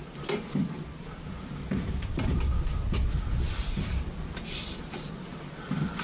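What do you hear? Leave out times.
Irregular clicks, knocks and rubbing of hands working the metal and plastic fittings in the ceiling opening of a camper's rooftop air conditioner, over a steady low rumble.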